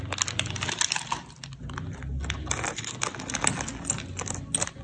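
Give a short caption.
Small plastic LEGO-style minifigure parts clicking and clattering as they are handled and set down on a tabletop, in quick irregular clicks.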